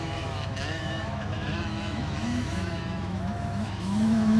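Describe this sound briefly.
Small youth dirt bike engines revving up and easing off as they ride the motocross track, several overlapping.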